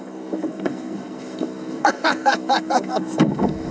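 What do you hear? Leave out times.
Steady drone of a boat engine idling.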